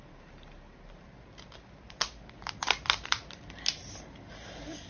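A cooked crab's top shell being pried off by hand: a quick run of sharp cracks and snaps lasting under two seconds, starting a little before the middle.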